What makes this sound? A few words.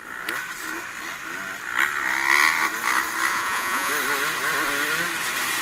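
engine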